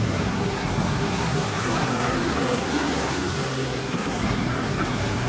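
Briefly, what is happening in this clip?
A large group of small motor scooters riding past close by, many small engines running together over a steady din of street traffic.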